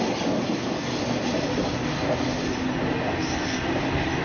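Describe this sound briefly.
Electric suburban train running, heard from inside the carriage.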